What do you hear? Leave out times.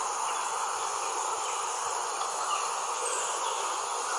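Steady rainforest insect chorus: a constant high trilling over an even lower hum, with a few faint short chirps scattered through it.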